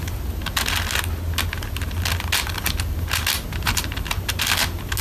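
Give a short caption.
A 6x6 plastic speed cube's layers being turned by hand, giving irregular runs of quick clicks and clacks as the PLL parity algorithm is performed.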